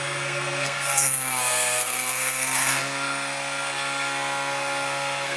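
A CNC 3018 Pro's spindle motor runs with a steady hum. About half a second in, a 1 mm drill bit bores into the copper-clad circuit board for about two seconds, adding a hiss while the spindle's pitch dips under the load and recovers.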